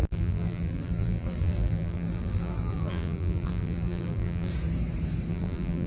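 Common squirrel monkeys giving a quick run of very high-pitched chirps and peeps, some sliding upward, over a steady low background rumble; one more chirp follows a moment later.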